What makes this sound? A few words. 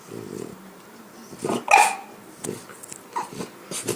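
dog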